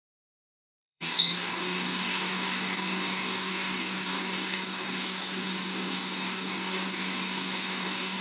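Hot air rework station (Quick 861DW) blowing a steady stream of hot air: an even hiss of airflow over a low fan hum, starting abruptly about a second in. It is heating a smartphone's small sub-board to soften the adhesive holding it down.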